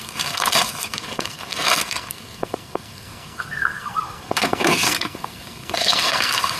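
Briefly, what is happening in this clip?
Irregular metal clatter and splashing as boiled crabs are ladled out of a cast-iron kadai of hot water onto a metal plate.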